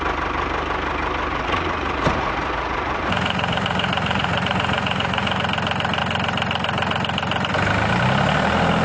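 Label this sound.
motor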